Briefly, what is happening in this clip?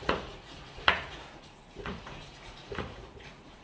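Wooden spatula stirring and scraping dry raw rice grains around a nonstick frying pan, a quick run of scrapes and rattles as the rice is toasted for porridge.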